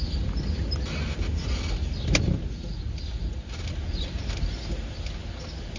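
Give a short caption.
Car cabin road noise while driving slowly: a steady low rumble of engine and tyres, with a few knocks.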